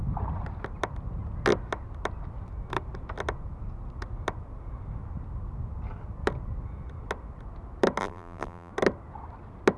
Utena, Lithuania, in pontoon bridge
little microphones placed under pontoon bridge